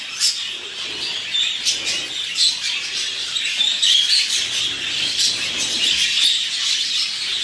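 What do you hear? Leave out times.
Many budgerigars chattering and chirping continuously in a breeding room, with occasional sharp clicks and knocks.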